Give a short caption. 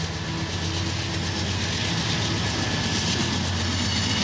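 GE Dash 9 diesel locomotive's multi-note air horn sounding for a grade crossing.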